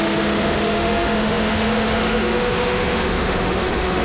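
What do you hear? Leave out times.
Stock car's V8 engine running hard at high track speed, heard from inside the cockpit: a steady, very loud engine note whose pitch rises and falls only slightly, over heavy wind and road noise.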